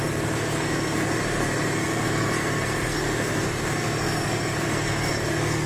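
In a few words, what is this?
engine room machinery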